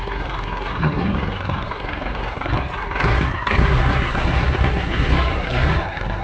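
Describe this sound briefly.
Tractor engine idling steadily.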